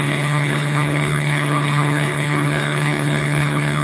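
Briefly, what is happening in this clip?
RC model Cub's motor and propeller running at a steady cruise setting in flight, heard from inside the model's cabin: a loud, even drone whose pitch holds constant throughout.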